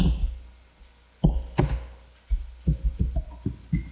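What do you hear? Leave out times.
Typing on a computer keyboard.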